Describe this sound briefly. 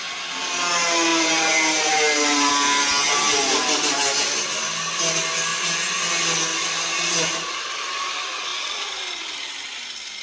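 Corded angle grinder with a cut-off wheel slicing through the sheet-metal rear quarter panel around a car's wheel arch, its pitch wavering as the disc bites and frees.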